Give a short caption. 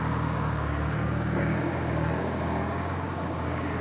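A Nissan Patrol 4WD's engine running at low, steady revs as it crawls along a soft sand track.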